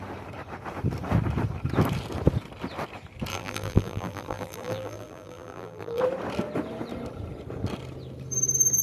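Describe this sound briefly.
Electric bike being ridden, its frame, basket and cup holder giving irregular knocks and rattles over a wooden bridge deck and trail, under a steady rush of wind and road noise.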